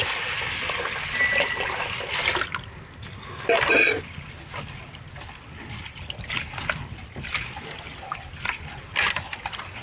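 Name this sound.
water pouring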